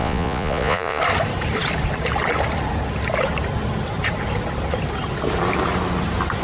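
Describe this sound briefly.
Water splashing and sloshing as a person wades through shallow water and sweeps a woven bamboo basket through it, water pouring back out of the basket.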